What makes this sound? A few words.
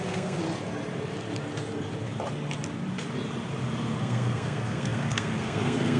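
vehicle engine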